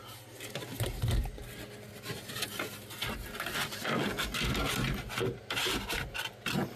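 A kick panel being pushed and worked into place in a truck footwell, scraping and rubbing against the carpet and cab side, with a few light knocks.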